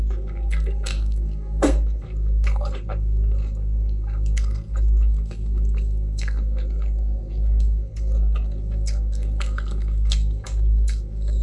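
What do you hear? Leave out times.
Close-miked chewing of a mouthful of biryani rice and potato-cauliflower curry eaten by hand, steady and rhythmic, with many small wet mouth clicks.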